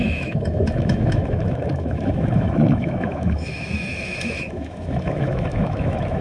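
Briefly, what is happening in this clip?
Scuba diver's regulator breathing heard underwater: five short, hissing inhales with a reedy tone, between long, rumbling gurgles of exhaled bubbles.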